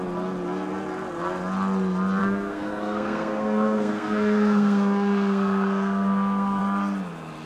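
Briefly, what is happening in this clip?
Engine of a propeller-driven RC aerobatic model plane running in flight, its pitch rising and falling as it changes throttle through manoeuvres.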